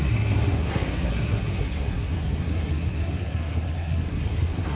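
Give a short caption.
Outdoor street ambience.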